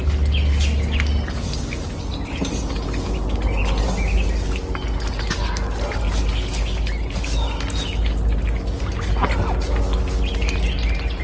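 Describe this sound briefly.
Ducks dabbling with their bills in a shallow muddy puddle: a continual run of small wet clicks and splashes, with small birds chirping in the background and a steady low hum underneath.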